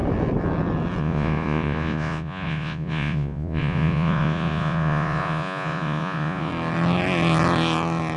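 Opel Corsa rally car's engine driving hard through a gravel corner, at first mixed with a rough rush of gravel and wind. The revs dip and waver briefly a few times, then climb and hold high and steady as the car accelerates past, loudest near the end.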